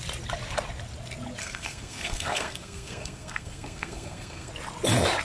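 Water sloshing and dripping as a collapsible ring net trap is lifted and handled in shallow floodwater, with faint small ticks and one short, much louder burst of noise about five seconds in.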